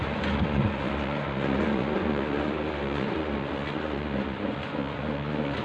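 A room fan running: a steady hum and hiss, with a couple of soft bumps near the start as the bouquet is handled.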